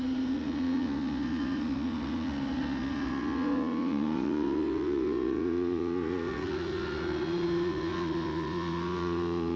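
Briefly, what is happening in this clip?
Motorcycle engine heard from onboard at track speed. Its pitch climbs steadily as it accelerates, drops sharply at gear changes, and sinks as it slows for the corners, several times over.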